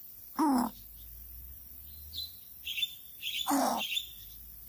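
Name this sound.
coucal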